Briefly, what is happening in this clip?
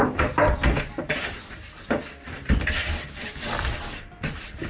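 Chapati dough being kneaded by hand in a stainless steel bowl: irregular thumps and squishing as the dough is pressed and folded, with rubbing of hands and dough against the floury metal and occasional knocks of the bowl.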